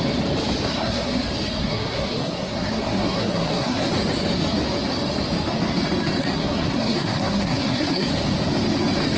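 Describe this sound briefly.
Freight train of covered hopper cars rolling past close by: a steady rumble of steel wheels on rail with a continuous clickety-clack.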